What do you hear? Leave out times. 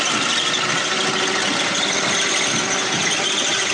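HO scale model train of Metra bi-level cars running around the layout with a steady high-pitched squeal and squeaking, which the owner traces to one particular car.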